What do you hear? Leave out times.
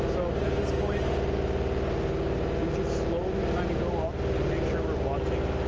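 A munitions lift truck's engine runs steadily under load, a constant droning hum, as it lifts a missile on its cradle. A few light metal clinks sound over it.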